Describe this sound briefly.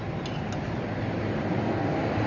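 A motor vehicle approaching.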